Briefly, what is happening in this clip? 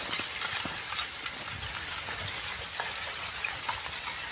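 Lava flow crackling and hissing: a steady sizzling noise with many small crisp cracks as the glowing crust moves and breaks.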